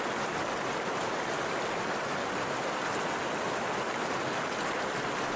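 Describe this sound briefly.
Steady rushing of running water, like a stream, as an even hiss with no breaks or changes.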